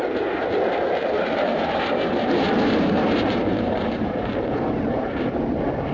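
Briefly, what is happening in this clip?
Jet fighter engine noise as the aircraft flies past.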